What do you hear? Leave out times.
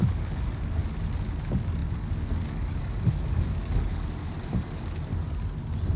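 Steady low road rumble inside a moving car, with rain pattering irregularly on the roof and windscreen.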